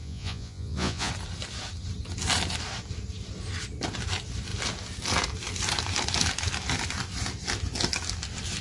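Soft rustling and many small clicks as hands lift and stretch a paper-thin sheet of byrek pastry dough across a cloth-covered cushion, the handling busiest midway through, over a steady low rumble.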